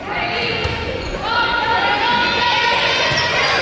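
Athletic shoes squeaking repeatedly on a hardwood gym floor as volleyball players move during a rally, with many short high squeaks overlapping and building in the second half, in a reverberant gym.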